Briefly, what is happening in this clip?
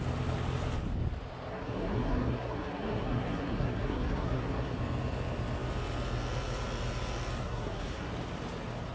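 Rheem Value heat pump outdoor units running in heat mode: a steady electrical hum from the compressor under the whoosh of the condenser fan.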